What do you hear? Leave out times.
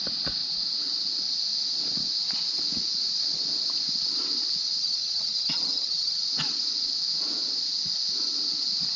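Insects in tropical forest droning steadily in an even, high-pitched buzz. Underneath it, a hiker's footsteps land irregularly on the trail.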